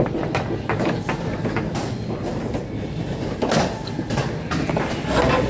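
Plastic chess pieces knocked down on the board and chess-clock buttons pressed in quick succession, a blitz game played out with only seconds left on the clock. One sharp knock a little past halfway is the loudest.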